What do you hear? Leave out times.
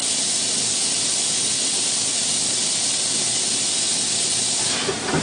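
Compressed-air hiss during an automatic tool change on a 1987 Kitamura Mycenter 2 vertical machining center, as the umbrella tool carousel swings in to the spindle and back out.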